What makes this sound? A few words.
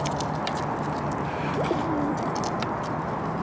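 birds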